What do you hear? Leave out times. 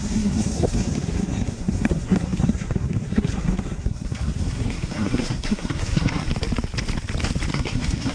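Wind buffeting the microphone of a mountain bike descending a dirt forest trail at speed.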